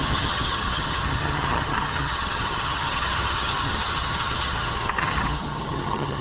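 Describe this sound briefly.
Paint spray gun hissing as it lays a coat of metallic basecoat, over a steady low rumble.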